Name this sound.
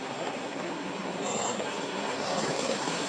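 traffic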